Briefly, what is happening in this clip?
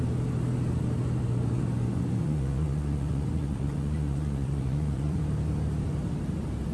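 Cessna T206's turbocharged piston engine and propeller droning steadily, heard inside the cabin.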